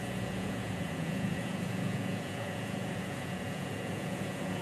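Steady hiss with a faint low hum: a lit gas stove burner heating oil in a wok, with no sizzle yet.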